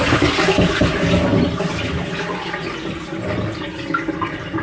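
Water splashing and trickling in a kitchen sink as a soaked rabbit is lifted out of its salt-water bath, after a sharp knock at the start. The water sound slowly fades.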